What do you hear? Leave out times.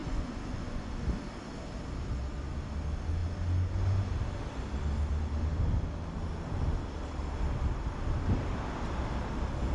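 Road traffic going past, with wind rumbling on a GoPro's microphone as the bicycle rides along.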